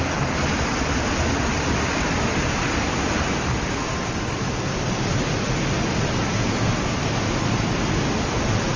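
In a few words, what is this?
stream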